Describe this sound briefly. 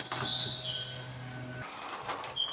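Birds chirping.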